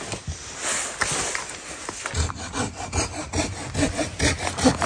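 Hand saw cutting through firewood: rhythmic back-and-forth strokes, about three a second, that become steady and louder about two seconds in.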